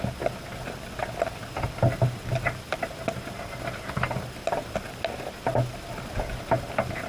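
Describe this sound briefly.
Underwater sound through a camera's waterproof housing.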